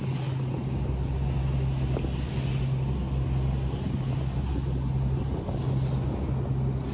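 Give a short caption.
A tour boat under way at sea: its engine gives a steady low drone, with wind on the microphone and the rush of water along the hull.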